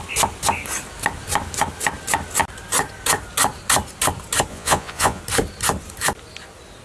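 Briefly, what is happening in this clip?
Knife chopping garlic and ginger on a wooden chopping board. A few single strikes come first.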